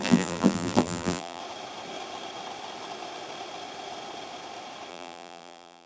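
A person's running footsteps: about five quick steps in the first second and a half, then faint steady background hiss that fades out near the end.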